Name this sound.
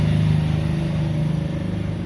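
vehicle engine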